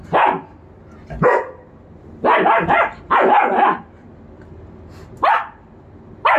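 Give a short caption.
German Shepherd barking repeatedly in short, sharp barks, mostly in quick runs of two to four with pauses between.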